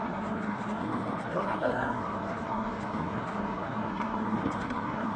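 Steady road and engine noise of a car driving at speed, heard inside the cabin, with a brief faint voice about one and a half seconds in.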